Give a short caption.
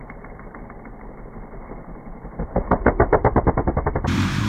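Dirt bike engines revving and running on a motocross track, rising and falling as the bikes accelerate, wheelie and jump.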